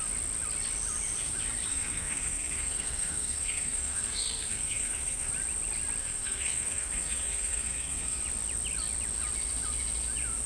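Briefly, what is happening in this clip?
Natural outdoor ambience.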